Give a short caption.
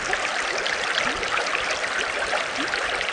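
Aquarium bubbling: a steady stream of small bubbles rising and popping, with trickling water, unchanging throughout.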